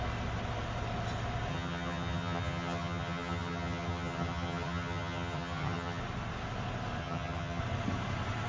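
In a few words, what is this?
diesel machinery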